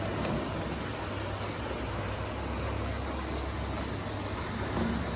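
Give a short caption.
A small fishing boat's motor running at low speed, a steady low hum over a wash of noise.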